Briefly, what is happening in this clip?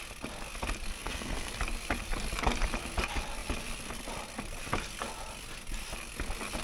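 Mondraker Raze enduro mountain bike descending a dirt forest trail at speed: tyres rolling over dirt and roots with a steady low rumble, and frequent clicks and rattles from the bike over the bumps.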